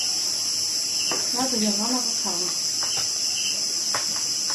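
Steady high-pitched chorus of crickets, with a quiet voice speaking briefly about one and a half seconds in and a few light clicks.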